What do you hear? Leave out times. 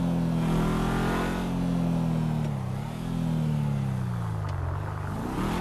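Sports car engine revving up and down again and again.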